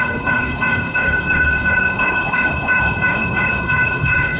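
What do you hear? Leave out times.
Railroad grade-crossing bell ringing steadily in a quick, even rhythm while the gates are down.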